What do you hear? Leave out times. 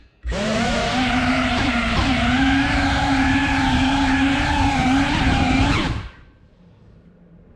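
FPV drone's brushless motors and propellers whining, heard from the camera on board, the pitch wavering with the throttle.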